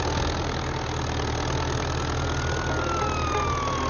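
Belarus tractor's diesel engine running steadily under load while pulling a disc harrow. A whistling, siren-like tone rises slightly and then slowly falls through the second half.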